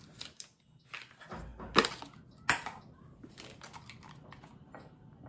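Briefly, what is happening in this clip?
Handling sounds of a plastic yogurt cup and spoon over a kitchen counter.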